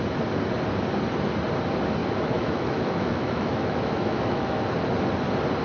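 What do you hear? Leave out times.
Steady, even rushing background noise of a large railway station, with no distinct events standing out.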